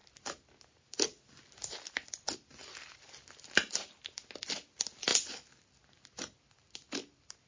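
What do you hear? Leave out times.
Hands squeezing and pressing a mass of glitter slime, making irregular sharp pops and crackles, with short quiet gaps between them.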